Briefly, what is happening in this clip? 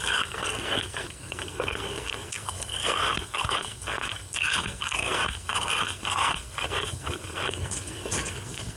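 Blended ice being crunched and chewed close to the microphone: a steady run of crisp, irregular crunches.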